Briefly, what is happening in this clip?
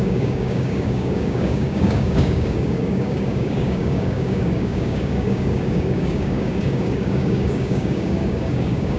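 R142 subway car running along elevated track, heard from inside the car: a steady low rumble of wheels on rail.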